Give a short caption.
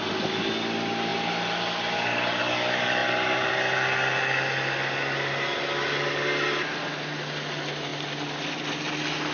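Small Yamaha outboard motor on an inflatable dinghy, running.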